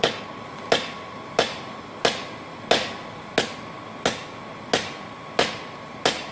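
Hand hammer forging hot steel from an old adjustable wrench on an anvil, drawing it out flat and tapered. Thirteen evenly spaced blows, about one and a half a second, each a sharp strike with a short ring.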